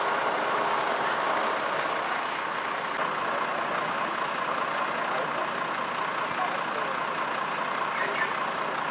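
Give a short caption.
Fire engine running steadily with a constant mechanical drone and a faint steady whine, broken by a few sharp clicks.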